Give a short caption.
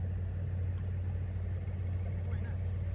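A small engine running steadily at a constant speed, a low even drone, with people's voices talking and calling out over it at times.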